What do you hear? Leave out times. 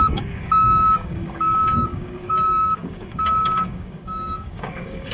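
John Deere 317G compact track loader backing up.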